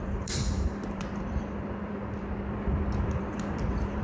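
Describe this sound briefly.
Steel nail nippers snipping through a thick, fungus-infected toenail: three sharp clicking snips, with fainter ticks between. A steady low hum runs underneath.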